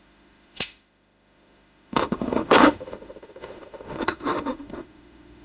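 Bestech Engine Bowie titanium framelock folding knife flipped open on its ball-bearing pivot, the blade snapping into lock with one sharp click about half a second in. About two seconds later comes a knock and rattle as the knife is set down on its cardboard box, then a few lighter handling clicks.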